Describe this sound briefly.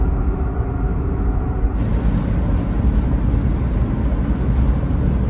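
Steady low rumble of a car ferry's engines and machinery heard from inside the ship.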